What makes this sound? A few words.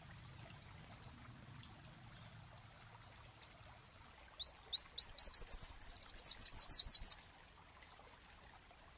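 sunbird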